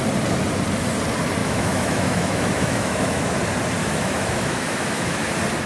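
Hot-air balloon propane burner firing into the envelope during inflation: a steady rushing roar that cuts off sharply near the end.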